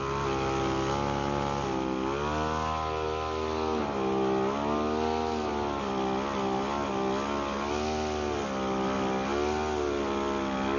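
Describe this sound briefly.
Backpack two-stroke brush cutter running at high revs, its engine pitch dipping and rising again and again as the line or blade bites into the grass.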